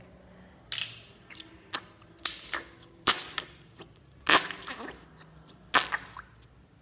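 Slime being opened and squeezed out of a small plastic soda-can-shaped tub, giving a run of sharp pops and short crackles as air pockets burst.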